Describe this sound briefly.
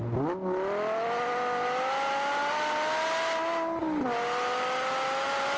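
RD Sport V10 engine and exhaust of a Fisker Latigo CS, heard from inside the cabin.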